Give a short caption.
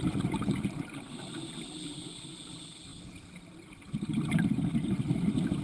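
Scuba diver breathing through a regulator underwater: a soft hiss on each inhale.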